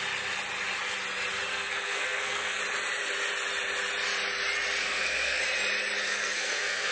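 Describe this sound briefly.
LiuGong motor grader's diesel engine running steadily while the grader blades loose dirt. It is a loud, even, hissing drone with a few faint steady tones under it.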